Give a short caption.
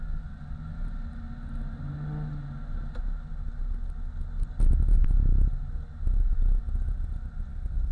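Chevrolet 5.3-litre LS V8 of a swapped 1987 Oldsmobile Cutlass, heard from inside the cabin while driving.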